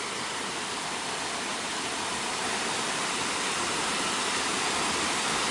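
River water rushing in a steady, even flow, the river still running with rainwater, growing slightly louder toward the end.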